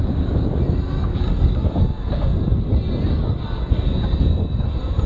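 Steady low noise of wind on a bike-mounted action camera's microphone while riding in city traffic. Faint high squealing tones come in near the end.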